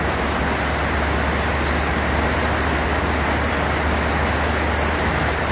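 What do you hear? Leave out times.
Steady rain falling, an even hiss.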